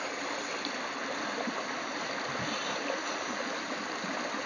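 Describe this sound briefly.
Steady rushing of a river flowing over rocks.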